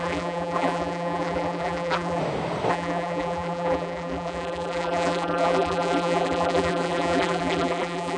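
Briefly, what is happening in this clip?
Long container freight train running fast over rail joints on concrete slab track on a viaduct, with a steady clickety-clack of wheelsets over the joints.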